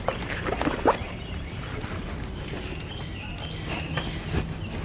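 Light knocks and handling noise from fishing rods being handled and set down on a wooden dock, sharpest in the first second or so. Faint high, stepped whistling notes come in the middle.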